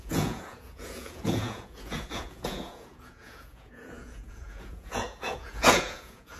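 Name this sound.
exhalation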